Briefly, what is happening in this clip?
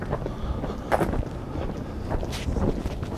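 Footsteps of a person walking on a paved street: a run of soft, short steps over faint street background.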